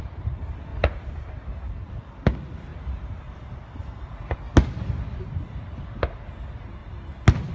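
Aerial fireworks shells bursting: about six sharp booms a second or two apart, the loudest about halfway through, over a low steady rumble.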